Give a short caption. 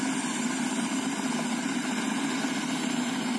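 Light turbine helicopter running steadily on the ground, its engine and main rotor turning over at a constant pitch.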